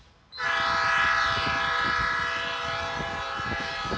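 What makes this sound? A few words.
train horn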